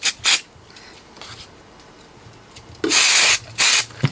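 Aerosol release spray hissing out in short bursts: three quick puffs at the start, then a longer spray of about half a second three seconds in, followed by two shorter puffs.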